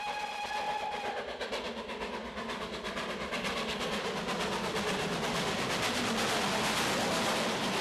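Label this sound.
steam locomotive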